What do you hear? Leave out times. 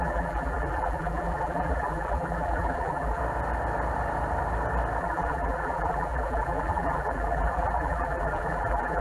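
Jet boat under way, its engine and water jet running steadily along with water rushing against the hull.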